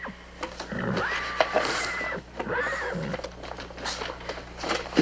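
A horse whinnying three times: a short call, then a long held one, then a shorter one.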